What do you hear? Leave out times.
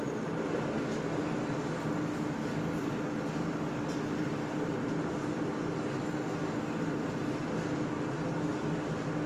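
Belt-driven cottonseed oil mill machinery, with electric motors turning V-belts and pulleys that drive an oil expeller, running with a loud, steady drone and hum.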